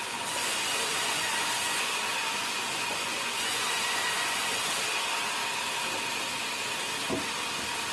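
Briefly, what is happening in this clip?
Sawmill vertical band saw cutting through a log that is fed into it by hand.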